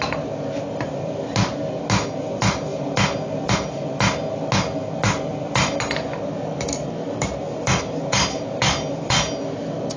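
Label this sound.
forging hammer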